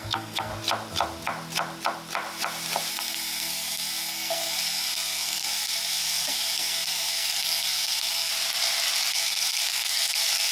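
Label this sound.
frying pan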